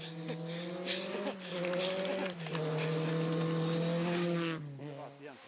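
Rally car engine held at high, fairly steady revs, its pitch dipping briefly about one and a half and two and a half seconds in before the revs drop and it falls away near the end.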